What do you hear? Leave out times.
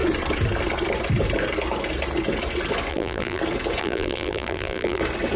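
Thin stream of water falling from a tube and splashing steadily into a basin, over a steady low hum from the loudspeaker that vibrates the tube.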